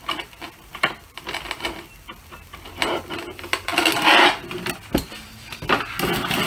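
Handling noise from plugging a VGA connector into the back of a computer monitor: scattered clicks and knocks, cables rubbing, with a louder scrape about four seconds in and more rubbing as the monitor is moved near the end.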